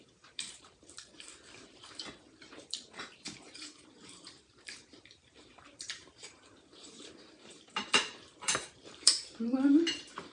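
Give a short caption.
Steamed clam shells clicking and clattering against each other and against dishes as clams are picked from a heaped bowl. The clinks are scattered and irregular.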